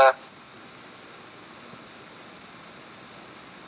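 A recorded male voice reciting Quranic Arabic from an Iqro learning app holds its last note and cuts off suddenly about a third of a second in. After that there is only a steady faint hiss.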